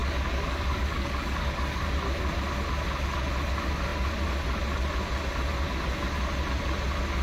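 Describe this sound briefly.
A Scania fire pumper's diesel engine idling: a steady low drone with a faint steady whine above it.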